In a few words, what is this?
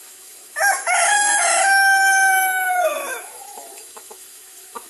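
rooster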